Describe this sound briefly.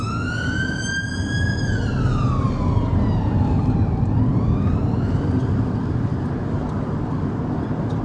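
British police car sirens, heard from inside a car over the low rumble of the road and engine.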